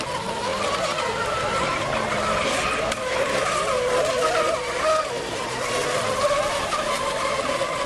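Several radio-controlled mono-hull racing boats running flat out, their motors whining in several wavering pitches over the hiss of hull spray.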